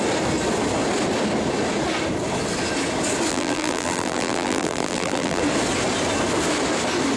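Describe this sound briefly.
Loaded freight cars of a heavy manifest train, tank cars and covered hoppers, rolling steadily past close by, their steel wheels running loudly over the rails.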